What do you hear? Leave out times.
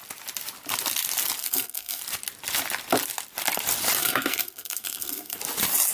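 Plastic mailer bag being cut open with scissors and its plastic inner wrapping pulled out by hand: continuous, irregular crinkling and rustling of plastic, with sharp crackles and some tearing.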